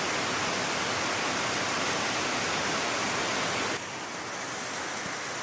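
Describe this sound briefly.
Heavy storm rain falling on tree foliage: a steady, dense hiss.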